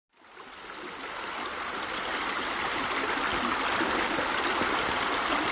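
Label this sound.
running water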